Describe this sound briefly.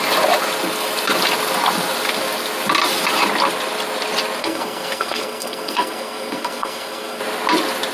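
Two wooden utensils stirring and tossing chili-marinated chicken pieces in a frying pan: irregular clicks and knocks of wood on the pan over a soft sizzle.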